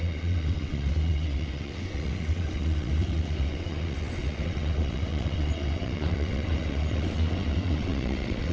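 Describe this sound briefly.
Container freight train wagons rolling past: a steady, loud rumble of steel wheels on the rail, with a faint high wheel squeal running through it.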